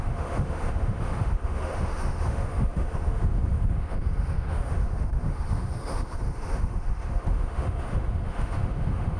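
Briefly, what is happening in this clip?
Fishing boat engine running steadily under way, mixed with wind buffeting the microphone and choppy water.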